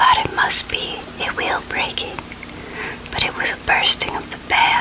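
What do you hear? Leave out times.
A woman whispering in short phrases close to the microphone, with small wet mouth clicks between them.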